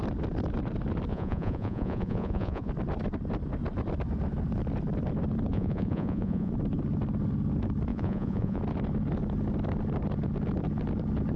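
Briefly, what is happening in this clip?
Motorcycle engine running at a steady cruise under wind rushing over the microphone.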